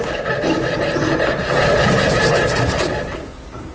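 Jeweler's piercing saw cutting a small metal piece against a wooden bench pin, in quick back-and-forth strokes. The sawing stops a little after three seconds in.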